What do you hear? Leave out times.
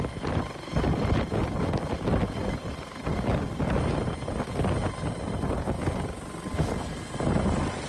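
Eurocopter Dauphin-family navy helicopter with a fenestron tail rotor hovering low and setting down, its rotor and turbines running with a steady high whine throughout.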